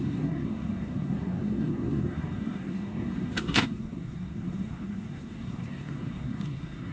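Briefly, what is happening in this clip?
A steady low motor hum, like a running engine.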